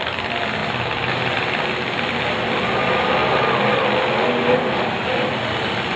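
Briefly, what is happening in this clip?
Demolition derby cars' engines running and revving as the cars push and ram against each other, heard from the grandstand with crowd voices mixed in.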